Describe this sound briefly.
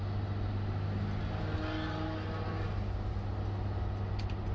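Scania L113 bus's 11-litre six-cylinder diesel engine heard from inside the cabin while cruising on a motorway: a loud, steady low drone with a few short rattles.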